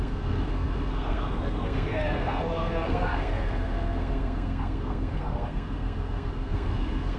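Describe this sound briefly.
A fishing trawler's inboard diesel engine running steadily under way, heard from on board as a loud, constant low drone.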